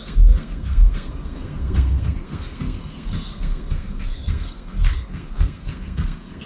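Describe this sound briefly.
Ink marker drawing short tally strokes on paper over a hard board: a fast, irregular run of small ticks and scratches with soft low knocks, a few louder knocks and one sharp click.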